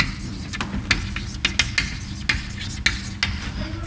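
Chalk tapping against a blackboard while writing: a string of short, irregular clicks that stop about three and a half seconds in.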